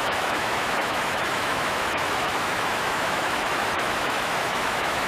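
Steady, even hiss of outdoor background noise with a few faint ticks, and no distinct sound event.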